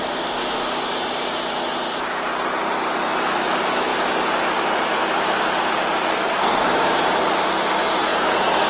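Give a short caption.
Wood-Mizer LT15 band sawmill running under load, its engine driving the band blade through a locust log in one long, steady cut.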